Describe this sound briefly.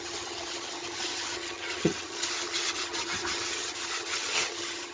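A cloth rubbing in quick back-and-forth strokes over a wooden hammer handle, wiping on wood stain, over a faint steady hum. One sharp knock stands out late on.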